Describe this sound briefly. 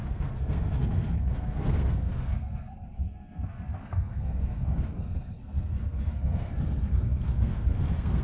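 Car cabin noise while driving on a rough unpaved gravel road: a steady low rumble of tyres and engine, with frequent small knocks and rattles as the car rides over stones.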